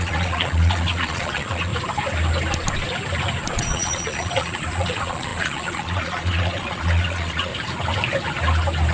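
Water running and trickling steadily along a stone-walled drainage ditch carrying muddy runoff after rain.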